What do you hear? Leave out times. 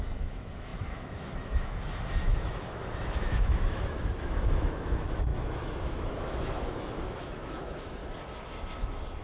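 Airliner engines passing by.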